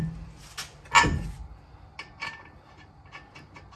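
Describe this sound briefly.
Truck's front spindle and hub being fitted onto the ball joint studs: metal-on-metal handling knocks.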